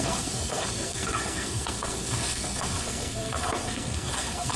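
Noodles sizzling on a hot flat griddle as two metal spatulas scrape, turn and toss them. Scattered clinks of metal on the griddle, with two sharp louder strikes, one about two seconds in and one near four seconds.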